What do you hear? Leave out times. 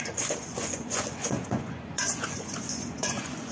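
A spoon clinking and scraping against a stainless steel mixing bowl as zucchini sticks are tossed with panko crumbs.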